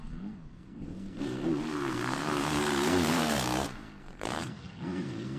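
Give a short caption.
Honda CRF450 motocross bike's single-cylinder four-stroke engine at full throttle, revving up and dropping off again and again as it is ridden through jumps and corners.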